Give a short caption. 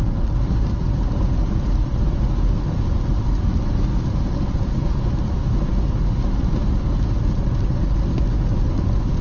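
Steady road noise inside a car's cabin at highway speed on wet pavement: a low, even rumble of tyres and engine.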